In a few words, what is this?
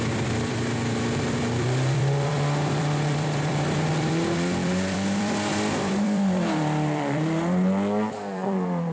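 rally car engine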